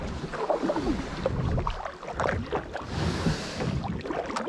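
Kayak paddle strokes in river water: irregular drips and small splashes, with a brief hiss of water about three seconds in.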